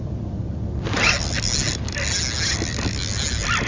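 Spinning reel cranked against a hooked tautog, its gears whirring fast from about a second in.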